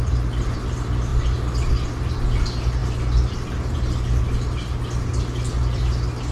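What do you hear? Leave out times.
Aquarium water bubbling and trickling: many small drip-like pops from air bubbles breaking at the surface, over a steady low hum from the tank's equipment.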